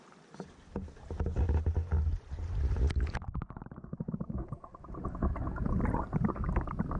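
Seawater sloshing and splashing against a landing net and the camera on its pole as they are pushed into the water. A few seconds in, the sound goes under water and turns muffled, a heavy low rumble of rushing water and bubbles with knocks of the pole and net.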